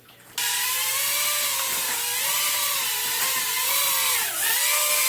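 Syma X12S nano quadcopter's four tiny motors and propellers whining in flight, starting suddenly about half a second in. The pitch wavers as the throttle changes, dips near the end, then rises sharply and gets louder.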